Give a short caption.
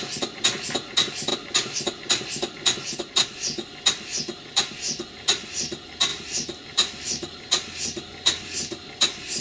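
Stuart Models 5A model steam engine running on compressed air, its exhaust giving a quick, even beat of sharp puffs. It starts up suddenly and the beat slows gradually over the run.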